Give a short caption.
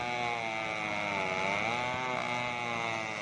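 Homemade engine-driven circular saw bench ripping a coconut-palm log: the engine runs without a break, its pitch wavering up and down as the blade takes the load, with a steady high whine over it.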